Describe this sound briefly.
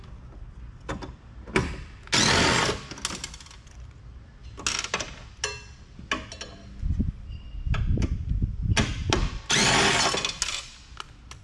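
DeWalt cordless driver fitted with a 12-inch extension bit, run in short bursts to back fasteners out of a copper bus bar inside a telecom power box.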